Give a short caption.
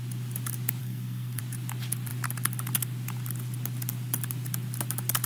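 Computer keyboard keys clicking in quick, irregular runs as a short phrase is typed, faint over a steady low hum.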